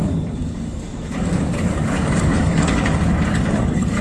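A heavy engine running with a steady low rumble, with a few faint knocks over it.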